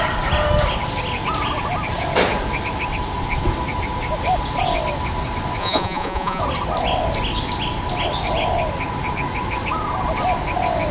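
Spotted dove cooing: short low coos repeated every second or so, over rapid high chirping from other birds and a steady thin tone. A single sharp click about two and a half seconds in.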